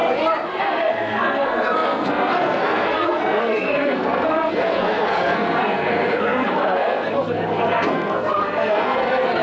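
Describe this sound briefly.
Steady babble of many people talking at once in a large room, overlapping conversations with no single voice standing out.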